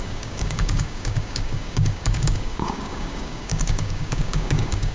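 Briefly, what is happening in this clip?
Typing on a computer keyboard: a run of light key clicks at an uneven pace, with short pauses between bursts.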